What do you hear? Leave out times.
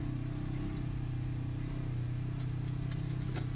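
Side-by-side UTV engine running steadily while the machine drives along a rough dirt trail, heard from inside the open cab.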